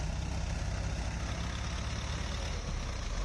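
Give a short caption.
Tractor diesel engines running hard under load.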